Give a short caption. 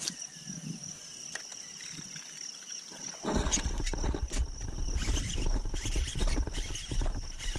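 Insects keep up a steady high drone with scattered clicks.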